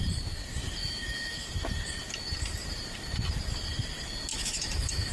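Night insects, crickets, trilling steadily over a low rumble, with a few small clicks and a short metallic rattle about four and a half seconds in as a stainless steel hip flask's cap is unscrewed.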